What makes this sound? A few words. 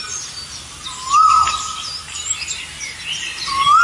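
motorcycle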